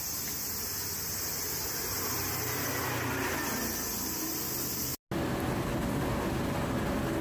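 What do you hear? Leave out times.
Road traffic noise growing louder.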